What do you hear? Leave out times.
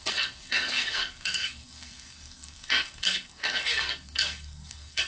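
A metal spatula scraping and knocking against a wok while pounded dried prawns and dried chillies stir-fry and sizzle.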